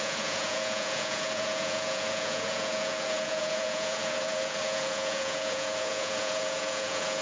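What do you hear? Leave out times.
Cleanvac BRS260 four-brush automatic carpet washing machine running: its electric gear motors give a steady hum while the rotating brush discs scrub the soaked carpet with a constant wet swishing noise.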